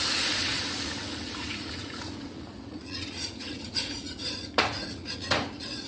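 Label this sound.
whisk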